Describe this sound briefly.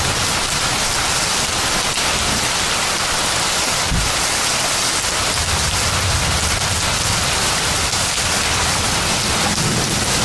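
Steady rain falling on hard surfaces, a continuous hiss of many drops.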